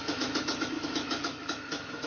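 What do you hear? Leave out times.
Suzuki TSR125's two-stroke single-cylinder engine running steadily at idle with a rapid, even exhaust beat.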